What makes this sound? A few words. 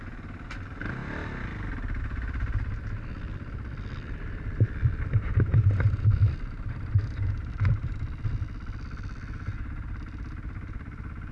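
wind noise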